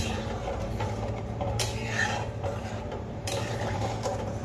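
Metal spatula stirring a thin, boiling curry in a metal kadai, with about four scrapes and clinks against the pan over a steady low hum.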